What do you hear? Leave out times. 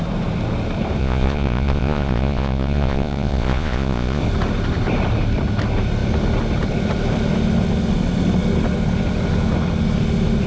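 TGB Blade 1000 quad bike's engine running while the ATV cruises on a road, heard from on board with wind rush over the camera.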